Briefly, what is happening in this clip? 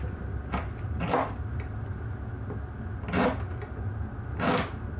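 Steel kitchen knife chopping through a green palm frond onto an end-grain wooden cutting board, each cut ending in a sharp knock of the blade on the wood.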